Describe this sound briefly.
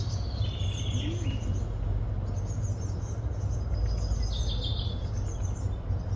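Wild birds chirping and calling throughout.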